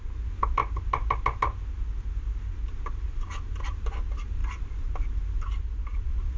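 A utensil tapping and scraping cat food out of a plastic pet bowl: a quick run of about seven sharp taps, then irregular scraping and clicking as the food is pushed out.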